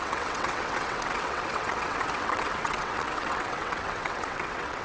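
Large audience applauding, a dense steady clatter of many hands clapping that eases slightly near the end.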